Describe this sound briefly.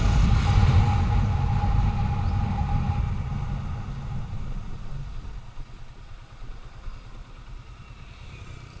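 Motorcycle being ridden, its engine running under a heavy low rumble with a steady whine.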